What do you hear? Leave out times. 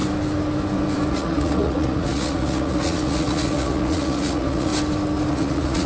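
Steady street background with a constant motor hum and low rumble, broken by short crinkles of a thin plastic bag as a takeaway soup order is packed and tied.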